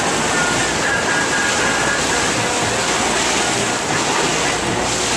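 Ocean waves surging and breaking against rocks, a steady wash of surf, with wind buffeting the microphone.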